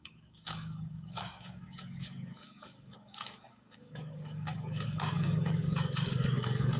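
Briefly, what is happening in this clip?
Close-up eating sounds: chewing and mouth clicks, with a metal spoon scraping and clinking in a bowl of rice.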